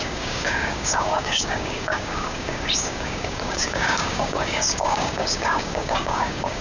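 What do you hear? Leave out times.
A woman whispering quietly.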